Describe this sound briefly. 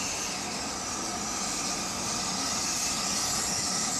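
Steam locomotive approaching along the line, its steady running sound growing slowly louder.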